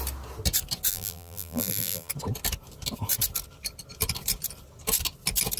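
Ratchet wrench clicking in short, irregular runs as the 10 mm bolts holding the stock manual shifter are loosened, with light metal clatter.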